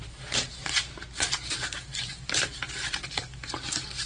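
Baseball cards being handled in the hand: a handful of faint taps and rustles as the freshly opened stack is squared up and fanned, the loudest about half a second in.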